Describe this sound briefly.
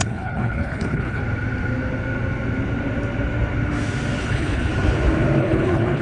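Tokyu 9020 series electric train running: the whine of its Mitsubishi full-SiC MOSFET VVVF inverter and traction motors.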